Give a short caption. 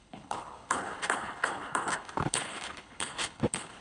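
Table tennis balls clicking in quick runs as a player practises side-spin (hook) serves one after another: racket contact, bounces on the table and balls bouncing on the hall floor.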